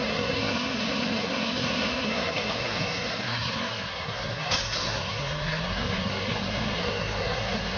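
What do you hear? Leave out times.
Diesel engines of a Claas Xerion 4200 tractor and a slurry tanker truck running side by side while slurry is transferred through the tractor's front suction arm.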